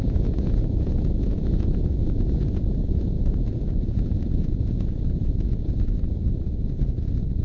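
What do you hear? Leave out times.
Loud, continuous deep rumble of a nuclear explosion from test footage, steady throughout.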